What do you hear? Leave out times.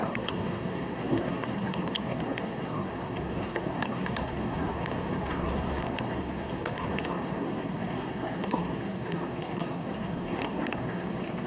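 Water trickling and dripping over a steady low hum, with scattered sharp clicks as two cats drink side by side from a water bowl.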